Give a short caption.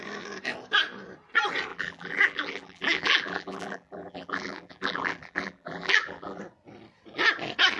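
Young pit bull growling and barking in rapid, repeated bursts while biting and tugging at a wooden stick in play.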